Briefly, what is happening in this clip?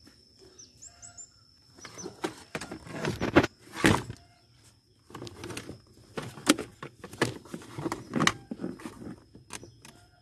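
Sharp clicks and knocks of hard plastic under-dash trim being worked loose with a screwdriver, in two bursts after a quiet start.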